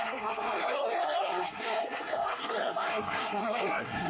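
Several people shouting and talking over one another at once, raised voices in a scuffle.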